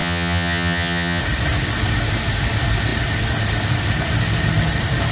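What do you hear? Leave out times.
Pişi dough rounds deep-frying in hot oil in an enamel pot: a steady sizzle scattered with small crackles and pops.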